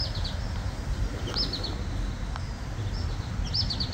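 A songbird repeating a short high phrase three times, an arched note followed by three or four quicker notes, over a steady low rumble of outdoor background noise.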